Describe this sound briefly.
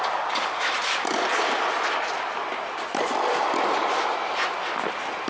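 Tennis balls struck by racquets in a doubles rally.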